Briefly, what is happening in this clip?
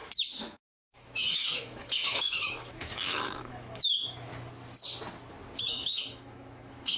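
Arctic ground squirrel calling: short harsh chattering calls alternating with quick high chirps, repeated over and over with brief pauses between groups.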